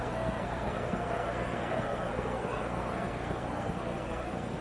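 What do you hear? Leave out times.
Steady low murmur of a ballpark crowd, with indistinct voices from the stands.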